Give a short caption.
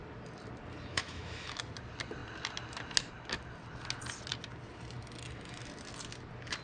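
Old window tint film being peeled off the glass after steaming, giving scattered light clicks and crackles over a faint steady low hum.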